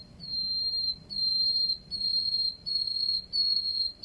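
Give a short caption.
Common nightingale singing.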